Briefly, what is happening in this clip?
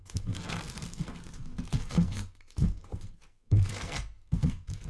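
A hobby box of trading cards being opened by hand: wrapper and packs crinkling and tearing, with repeated dull thunks as the box and packs are handled on the table.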